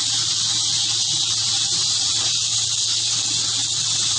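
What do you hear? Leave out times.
Sliced onions, garlic and dried chilli sizzling steadily in hot oil in a nonstick frying pan, with a steady low hum underneath. A few faint scrapes come from a wooden spatula stirring the pan.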